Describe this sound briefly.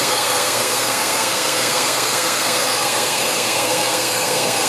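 Shaper Origin handheld CNC router with its spindle running, a steady whirring hiss that holds an even level throughout, during a pocketing cut.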